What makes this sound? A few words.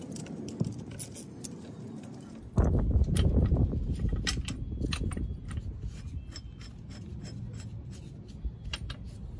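spring compressor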